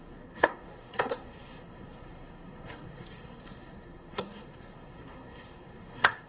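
Sharp knocks and clacks on a wooden cutting board as beef chuck roasts are handled and tied with butcher's twine: one about half a second in, a quick double just after, a lighter one past the middle, and the loudest near the end.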